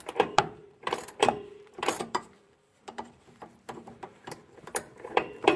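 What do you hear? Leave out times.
Hand ratchet clicking in repeated back-and-forth strokes, with small metal tool clinks, as a loosened nut on a car's rear anti-roll bar link is run off.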